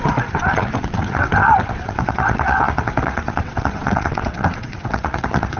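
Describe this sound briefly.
Paintball markers firing rapid strings of shots during play, many shots in quick succession, with people shouting over them.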